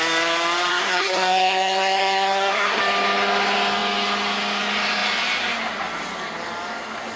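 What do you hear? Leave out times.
Several two-stroke racing kart engines running hard together, their overlapping notes repeatedly falling away and climbing again as the karts lap.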